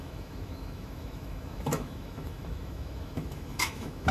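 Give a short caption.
A knife blade prying at the round lid of a square metal tin.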